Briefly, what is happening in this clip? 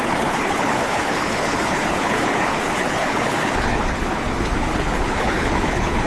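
Steady rushing water.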